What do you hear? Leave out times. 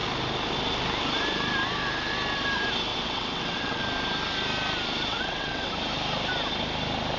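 Airbus EC135 T2+ helicopter on the ground with its twin turboshaft engines running and main rotor turning: a steady high turbine whine over the rotor's continuous noise.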